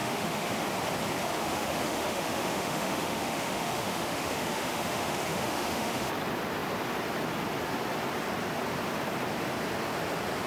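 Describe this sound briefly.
Whitewater rapids rushing over rocks.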